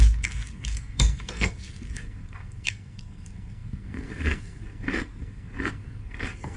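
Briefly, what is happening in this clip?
Close-miked eating of frosted corn flakes in milk: a metal spoon clinks and scrapes against a glass bowl, mixed with crunchy chewing. It comes in two long stretches with a quieter spell between them.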